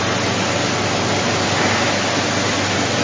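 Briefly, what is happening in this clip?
Lithium battery recycling line machinery running: a loud, steady, even noise with a low hum from the motors underneath.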